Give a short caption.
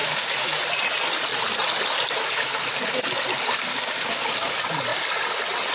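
A small hill-stream cascade splashing steadily as the water falls and runs down over rock slabs.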